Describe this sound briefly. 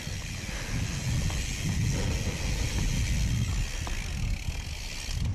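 Mountain bike riding over a dirt trail.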